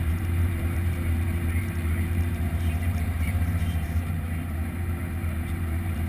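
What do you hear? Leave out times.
JCB Fastrac 1135 tractor's diesel engine running steadily under way.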